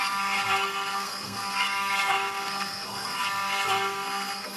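Homemade CNC router's 500 W spindle whining steadily as its 2 mm two-flute bit cuts into a wooden board, the whine swelling and easing about every one and a half seconds as the machine runs short repeated passes, with a brief motor tone in each pass.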